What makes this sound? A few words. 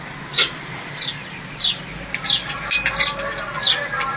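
bird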